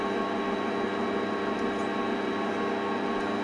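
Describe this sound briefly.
Optimum D180x300 mini lathe running at steady speed, its motor and drive giving a constant whine, while a drill bit held in the tailstock chuck bores into the turning workpiece.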